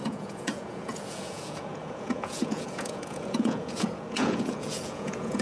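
Clicks and knocks of a chrome headlamp rim and lens unit being worked back into its headlight bowl by hand on a 1951 Lanchester LD10, the two loudest knocks coming a little past halfway through.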